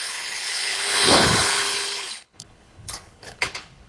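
Electric drill spinning a homemade drill-rod bit through the cleaning-rod channel of a wooden rifle fore end, knocking out old glue. It runs with a steady whine that swells and eases about every second and a half as the bit is worked in and out, and stops about two seconds in, followed by a few light clicks and knocks.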